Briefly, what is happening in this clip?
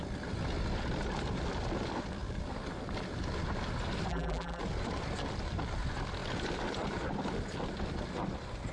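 Mountain bike riding fast down a dirt singletrack: tyres rumbling and crunching over dirt and stones, the bike rattling, and wind buffeting the camera microphone throughout.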